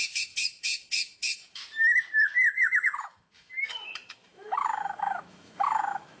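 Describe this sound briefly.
White-rumped shama (murai batu) singing.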